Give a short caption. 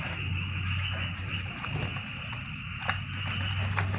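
A small bird bathing in a plastic basin of water.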